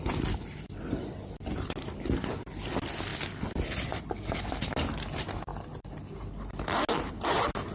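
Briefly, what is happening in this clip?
Hands handling a PU leather messenger bag: a zipper being pulled and wrapping material rustling.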